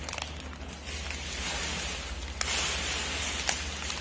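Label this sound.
plastic bag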